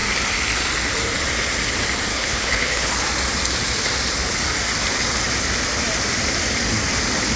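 Fountain water splashing and falling into its basin, a steady, even rush.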